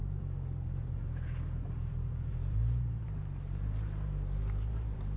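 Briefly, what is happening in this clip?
Jeep engine running at crawling speed on a rough rocky trail.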